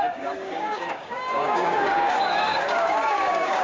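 Crowd of spectators shouting and cheering, many voices at once, growing louder about one and a half seconds in.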